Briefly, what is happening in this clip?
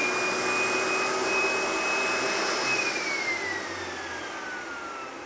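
Electric starter motor driven by a PWM speed controller, run up smoothly.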